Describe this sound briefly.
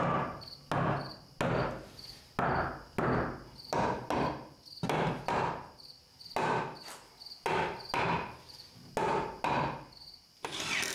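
Hammer driving nails into the wooden trim board at the foot of a plywood door: a few scattered taps.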